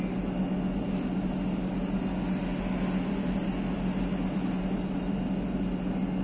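Midea mini rice cooker on its cook cycle, giving a steady low hum under an even hiss as it heats.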